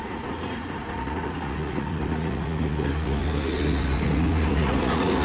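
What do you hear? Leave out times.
Diesel multiple unit passenger train passing close by.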